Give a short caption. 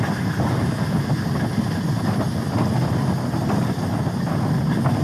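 Steady low rumble of a train, with faint scattered clicks.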